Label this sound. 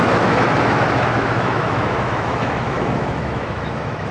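semi-truck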